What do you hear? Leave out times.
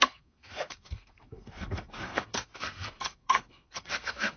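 Metal spatula scraping and smoothing plaster adhesive along plaster mouldings on a wall, in short irregular strokes.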